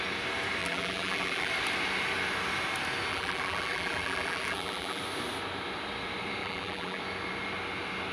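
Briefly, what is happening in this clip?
Steady mechanical engine noise from heavy construction machinery and road traffic, with a low hum throughout.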